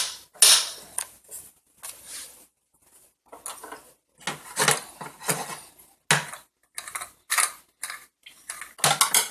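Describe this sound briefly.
Plastic toy cookware clattering on a toy kitchen stove.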